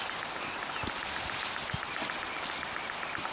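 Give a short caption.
Insects calling: a steady high buzz.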